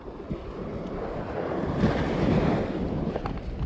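Surf washing onto the beach, with wind on the microphone. The wash swells to its loudest about two seconds in and then eases off.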